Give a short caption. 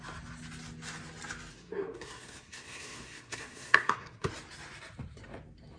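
Utility knife blade slicing and scraping around the edge of a speaker cone, in short irregular cutting strokes, with a few sharp knocks from the handled metal speaker frame.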